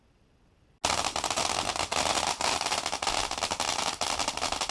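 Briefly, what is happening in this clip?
Ground fountain firework going off: a dense run of rapid crackling pops over a spray of sparks.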